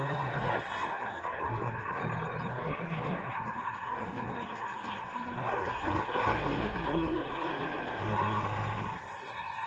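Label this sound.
backhoe loader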